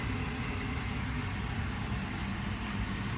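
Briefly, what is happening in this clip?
Steady hum and hiss of stovetop cooking.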